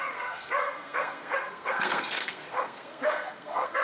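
Dog barking repeatedly in short barks, about two a second, with a brief hiss about halfway through.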